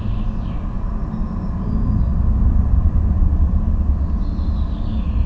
Birstonas observation tower - 50 meters high metallic building. Contact microphones recording.